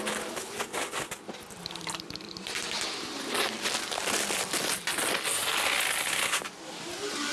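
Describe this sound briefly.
A large plastic sack crinkling and rustling as it is handled, with many irregular small crackles and clicks.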